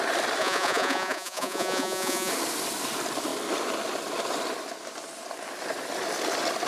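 Snowboard sliding over bumpy, rutted snow, its base and edges scraping and chattering continuously, with a brief dip about one and a half seconds in.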